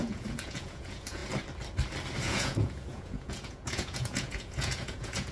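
Packaging being opened by hand: irregular rustling and scraping with scattered light clicks and taps.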